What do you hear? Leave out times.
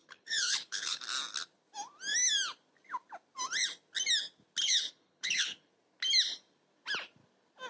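Rose-ringed parakeet making short, high-pitched squeaky chirps that sweep up and down in pitch.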